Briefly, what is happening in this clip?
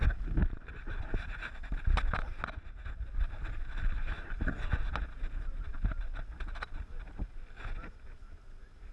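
Wind and handling noise on a small action camera's microphone: a rumble with several sharp knocks.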